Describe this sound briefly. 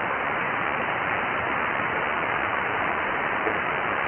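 Steady static hiss of a ham radio's sideband audio, cut off above about 3 kHz, with no signal in it.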